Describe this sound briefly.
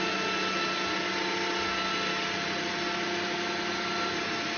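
Handheld electric drill spinning a drum-fed drain-cleaning cable, running steadily with a few held motor tones as the cable works through a clogged kitchen sink drain.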